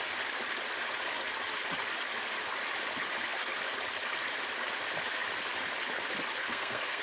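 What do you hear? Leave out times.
Small mountain creek cascading over mossy boulders.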